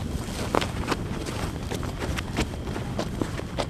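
An open wood fire of burning burrobrush, giving scattered, irregular sharp crackles over a steady low rush, with footsteps on dry ground close by.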